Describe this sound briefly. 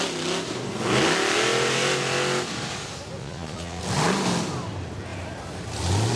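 Rock bouncer buggy's engine revving hard in repeated bursts.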